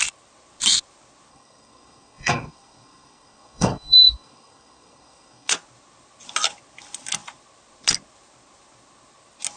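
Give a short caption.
Close-up crunching and scraping of crumbled pressed face powder, as a metal spatula breaks it up and scrapes it against a metal compact pan.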